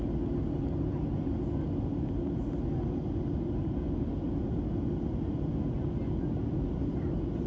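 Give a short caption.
Steady low roar of a Boeing 737-700's engines and airflow heard inside the passenger cabin.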